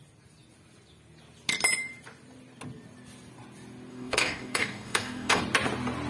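Hammer blows on the steel front lower suspension arm of a Mitsubishi L300 while freeing its worn, dried-out lower ball joint: one sharp ringing strike a little under two seconds in, then a run of about six strikes, roughly two a second, over the last three seconds.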